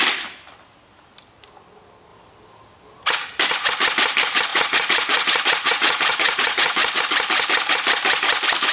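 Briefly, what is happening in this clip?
G&P M4 Stubby Killer airsoft electric rifle (AEG) firing BBs. It begins with quick clusters of rapid shots.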